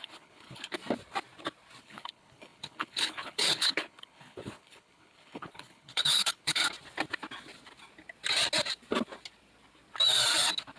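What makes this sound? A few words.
fastening work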